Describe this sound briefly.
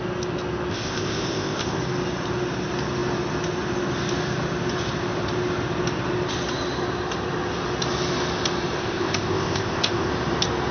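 Diesel locomotives of a long freight train approaching and passing close by, led by a GE AC4400CW, the sound growing steadily louder.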